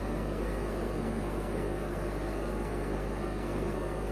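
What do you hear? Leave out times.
Orbital TIG welding machine running through an automatic weld: a steady machine hum and hiss.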